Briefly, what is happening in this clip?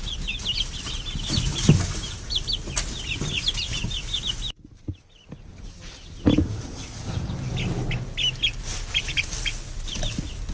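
A brood of five-week-old chicks peeping constantly, many short high cheeps overlapping, with scattered knocks and rustling among them.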